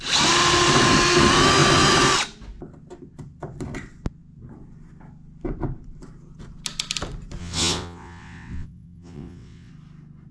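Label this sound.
drill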